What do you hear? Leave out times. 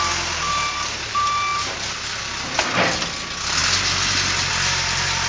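John Deere 310D backhoe loader's four-cylinder diesel engine running as the machine drives and turns, its engine note rising and falling. A reversing alarm beeps in stretches.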